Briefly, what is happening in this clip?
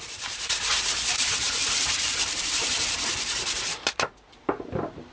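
Sandpaper rubbed by hand along a wooden tool handle.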